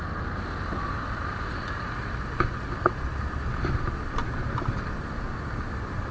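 Steady hiss of riding noise from a bicycle moving through city traffic, with two sharp knocks from the bike a little after two and a half seconds in and a few lighter clicks a second or two later.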